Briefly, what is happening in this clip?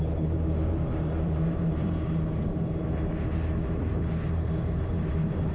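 The wooden boat's engine running at a steady cruising drone, a low hum with even overtones that doesn't change, over a steady hiss.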